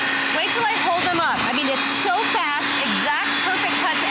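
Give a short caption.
Electric motor of a NutriBullet Veggie Bullet food slicer running with a steady hum while its slicing blade cuts bell peppers and onion into strips.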